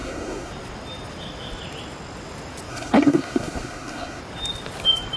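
A wooden-handled digging tool striking moist soil while potatoes are dug up: one sharp thud about halfway through, with a few lighter knocks just after it and more small clicks near the end.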